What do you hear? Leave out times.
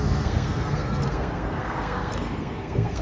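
Steady low rumble of a Class 66 diesel-electric locomotive approaching from a distance at the head of a freight train, mixed with road traffic noise.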